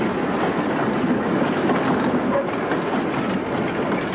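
Railway vehicles running on the track: a steady rattling clatter of wheels and rails.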